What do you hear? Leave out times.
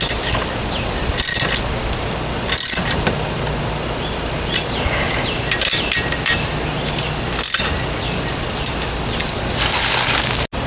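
Hand wrench turning the small water pump housing bolts on an outboard lower unit: scattered metal clicks and a few short ratcheting bursts.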